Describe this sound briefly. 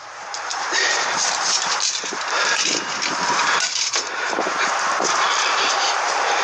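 Metal fan-shaped leaf rake scraping over bare soil and dead grass in repeated uneven strokes, with leaves and debris rustling.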